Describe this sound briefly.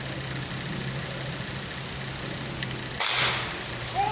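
A single sharp crack of a pellet air rifle firing.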